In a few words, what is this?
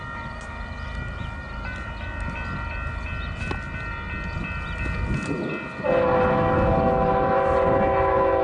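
train horn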